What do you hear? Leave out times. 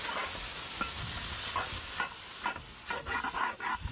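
Hot masala gravy sizzling as it is poured into a hot metal pan of idiyappam and scrambled egg.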